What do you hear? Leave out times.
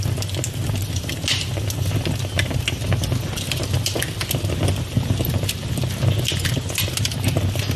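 Wood fire burning, with frequent small crackles over a low steady rumble.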